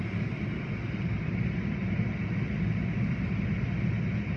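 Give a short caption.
Automatic tunnel car wash running: a steady rumble and rush of water and swinging cloth wash strips over a car.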